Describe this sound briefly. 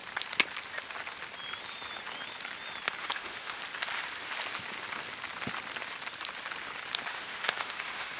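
Heavy rain falling on a tarp shelter.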